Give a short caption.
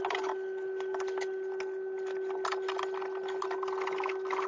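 Irregular clicks, knocks and light clinks of pipe clips and pipework being handled and fitted to wooden battens inside a stud-wall frame.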